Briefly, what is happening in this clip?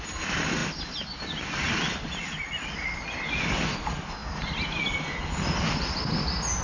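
Woodland birdsong: several birds chirping and calling in short whistled phrases.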